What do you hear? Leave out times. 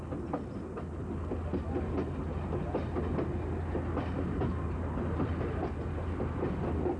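Passenger car of a steam-hauled train rolling over jointed track: a steady rumble with a rapid, continuous clickety-clack of the wheels over the rail joints.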